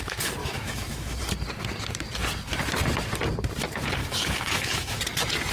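Paper and plastic rustling and crinkling as things on a cluttered workbench are handled, with scattered light clicks and taps. It is busiest right at the start and again over the last few seconds.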